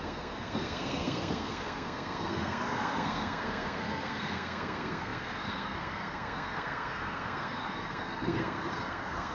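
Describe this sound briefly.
Diesel locomotive running at low speed as it approaches pulling a train of flatcars: a steady engine rumble with wheel noise.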